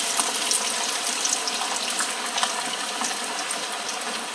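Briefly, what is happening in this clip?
Marinated, tapioca-coated chicken pieces deep-frying in hot oil, freshly added: a steady sizzle thick with small crackles and pops.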